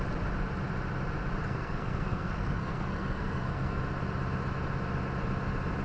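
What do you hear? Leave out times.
Old truck cruising at about 85–90 km/h, heard from inside the cab through the dash cam's microphone: a steady low engine drone with tyre and road noise.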